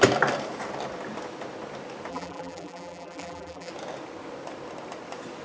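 Knocks from a car's rear hatch glass and spoiler panel being lowered by hand, a couple of sharp ones just after the start, then a few faint clicks and rustles as it is settled and pressed down.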